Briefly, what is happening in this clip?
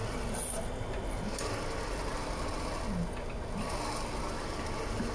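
A 3D printer running: its stepper motors whir with short rising and falling pitch glides as the print head moves, over a steady hum.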